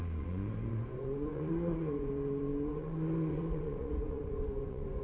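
Ferrari 458 Spider's V8 engine pulling away from a stop, heard from the open-top cabin: the revs climb for a couple of seconds, dip briefly, hold steady, then drop to a lower, even drone for the rest.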